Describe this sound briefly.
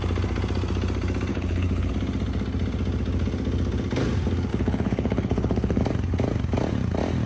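2021 Kawasaki KX450 motocross bike's single-cylinder four-stroke engine idling steadily after a cold start.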